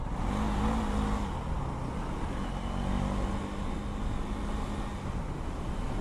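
KTM 390 Duke single-cylinder motorcycle engine running steadily at road speed under the rider, mixed with heavy wind and road rush and the surrounding traffic.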